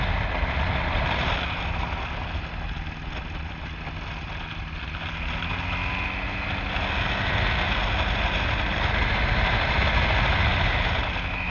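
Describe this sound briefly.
Microlight trike's engine running in flight under heavy wind rush, its note rising and falling repeatedly as the throttle is worked on the approach to landing.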